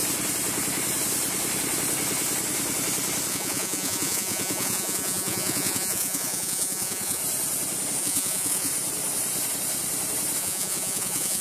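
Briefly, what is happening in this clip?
Wet sandblaster at work: a steady, loud hiss of the water-and-sand jet striking a steel tank, over the even hum of the machine driving it.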